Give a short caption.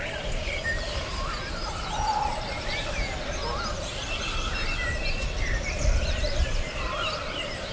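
A forest bird chorus: many birds chirping and trilling, overlapping all the time, over a steady low drone.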